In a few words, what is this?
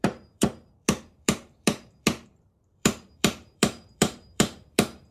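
hammer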